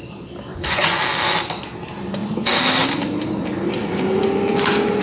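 Mobell air fryer's dial turned twice with a short ratcheting rasp each time, then its fan motor starting up, a hum that rises in pitch and settles into a steady whir as the appliance switches on to cook. A few sharp clicks come near the end.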